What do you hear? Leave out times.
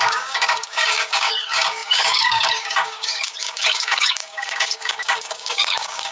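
A metal hand tool scraping and chipping at the marble rim of a floor-drain hole. It makes rapid, irregular scrapes and clicks.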